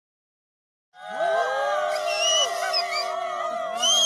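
A group of men and women cheering together in long, drawn-out whoops. Many voices come in at once about a second in, rising and then holding overlapping pitches.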